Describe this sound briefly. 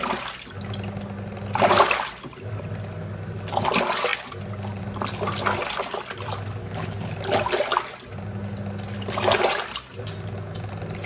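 Giantex EP23113GB top-loading washing machine washing: the pulsator motor hums in short spells.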